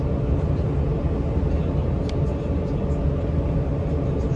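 Steady low rumble of a vehicle driving along a road, heard from inside: engine and tyre noise at an even cruising speed.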